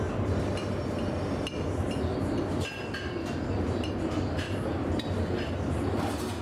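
Metal spoon clinking and scraping against a frying pan as sauce is spooned from it, in many short sharp clinks over a steady background hum.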